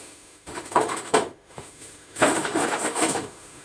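Light clicks and rustles of hands handling a plastic action figure on a tabletop, in two short spells.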